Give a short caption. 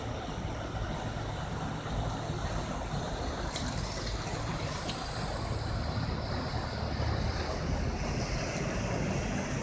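Steady low engine rumble of a glass-roofed river tour boat passing, over an even background hiss.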